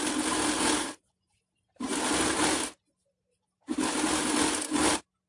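Black household sewing machine driven by an add-on electric motor, stitching a seam in short runs: three runs of about a second each with pauses between, then a brief fourth run near the end.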